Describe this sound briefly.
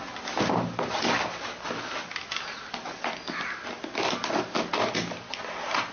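Cardboard shipping box being cut open with a snap-off utility knife: irregular clicks, scratching and scraping of the blade through packing tape and cardboard, with a couple of longer scraping stretches.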